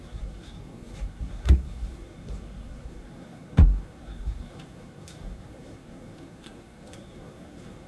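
Trading cards being handled and set down on a tabletop: two sharp taps about one and a half and three and a half seconds in, with lighter ticks in between.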